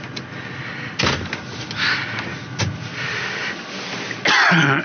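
Hut door worked by its handle, with two sharp clacks about one and a half seconds apart. Near the end comes a loud man's vocal sound that falls in pitch, twice.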